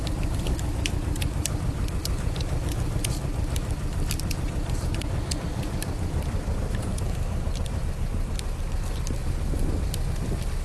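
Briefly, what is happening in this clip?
Fishing boat's engine running steadily with a low rumble and hum, with scattered sharp ticks over it.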